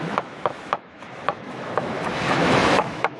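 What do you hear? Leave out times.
Knife chopping on a wooden cutting board.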